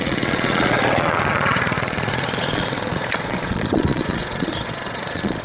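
A motorcycle engine passing by, growing louder for about two seconds and then fading away. A single sharp click about three seconds in.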